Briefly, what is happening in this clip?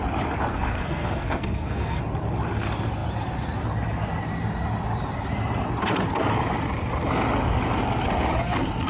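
An electric RC rally car driving on an asphalt street, mixed with the noise of a full-size car passing.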